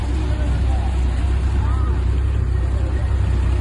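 Tractor diesel engine running steadily at low revs while driving through deep floodwater, with the churning and rushing of water pushed aside by the tractor.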